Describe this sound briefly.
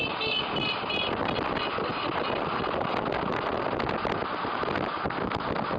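Wind noise on the microphone and road noise from riding along a road in traffic.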